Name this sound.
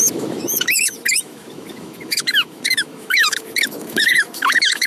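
squeak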